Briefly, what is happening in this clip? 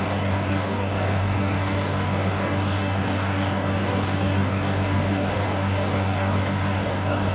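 Steady low machine hum of an appliance running in the room, like an air conditioner or fan, with a few faint clicks of eating by hand.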